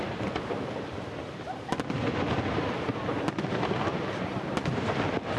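Aerial fireworks shells bursting overhead: a handful of sharp booms, one every second or so, over a continuous rumble from the display.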